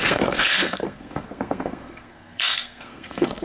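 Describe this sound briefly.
SIG 716 rifle being handled and dry-fired in a function check after reassembly.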